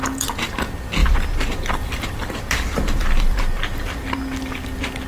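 Close-up chewing of a spoonful of tabbouleh salad, with scattered small clicks of metal spoons against plastic containers.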